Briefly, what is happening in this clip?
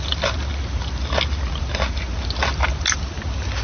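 Close-up eating: crisp fried food being bitten and chewed, a run of small crunches and mouth clicks.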